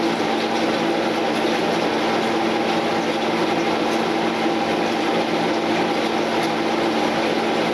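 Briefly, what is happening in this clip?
Steady whir of a kitchen fan with a constant low hum running through it, unchanging throughout.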